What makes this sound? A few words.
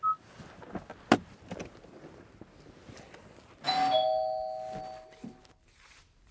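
doorbell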